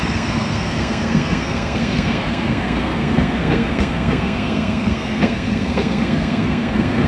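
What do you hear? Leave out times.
Passenger coaches of a locomotive-hauled train rolling past close by: a steady rumble of wheels on the rails.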